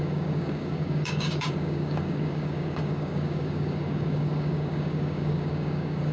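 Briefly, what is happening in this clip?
Small sharp clicks and taps of metal tweezers against a glass work surface, with a quick run of three.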